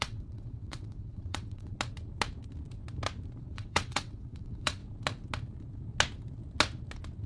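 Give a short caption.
Wood fire crackling in a fireplace.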